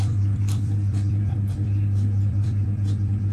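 A steady low hum with a few overtones, over soft, irregular crunching from raw vegetables being chewed.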